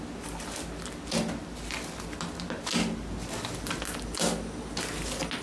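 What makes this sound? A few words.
slime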